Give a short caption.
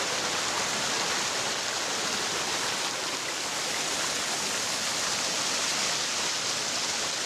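Small cascade on a rocky mountain stream: a steady, even rush of water pouring over boulders, bright and hissy, with no breaks.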